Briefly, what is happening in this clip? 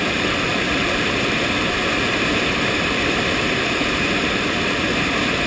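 Whitewater river rapids rushing below, a steady even rush of water.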